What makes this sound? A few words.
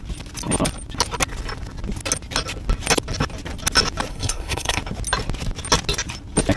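plumbing fittings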